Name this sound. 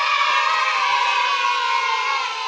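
crowd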